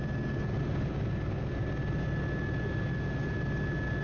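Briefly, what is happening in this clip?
Helicopter engine and rotor noise heard from inside the cabin in flight: a loud, steady drone with a thin, constant high whine over it.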